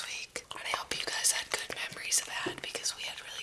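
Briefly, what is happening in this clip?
Close-miked Italian greyhounds chewing popcorn: many sharp crunches and wet mouth sounds, under a woman's whispering.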